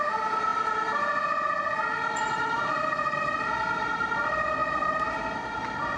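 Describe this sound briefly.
Ambulance approaching with engine and tyre noise.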